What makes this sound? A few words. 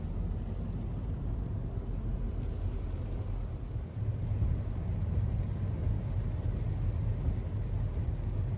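traffic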